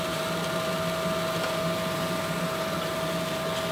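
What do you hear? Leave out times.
Crankshaft grinding machine running steadily.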